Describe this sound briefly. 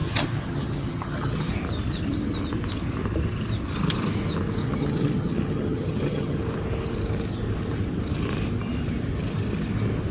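Domestic cat purring steadily while being stroked, a low continuous rumble, with a steady high-pitched hiss behind it.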